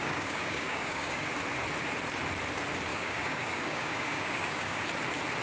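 Heavy rain pouring down, a steady, dense hiss.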